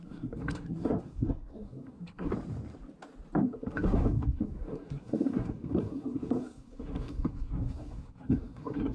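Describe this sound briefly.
Irregular knocks, thumps and handling noises aboard a wooden fishing boat at sea while a hand line is worked over the side.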